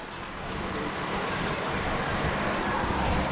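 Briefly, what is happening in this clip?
Motor scooter riding through street traffic, with wind rushing over the microphone and the noise of the road and passing vehicles.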